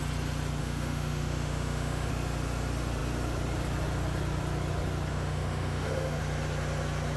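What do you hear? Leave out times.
Engine of a Hudson Oscar 336 portable bandsaw sawmill running steadily, with the band blade sawing a cherry log.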